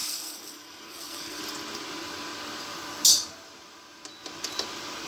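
Water poured from a steel bowl into a steel kadai, the pour tailing off within the first second. Then a lower steady hiss of the liquid in the hot pan, one brief sharp hiss about three seconds in, and a few light clicks near the end.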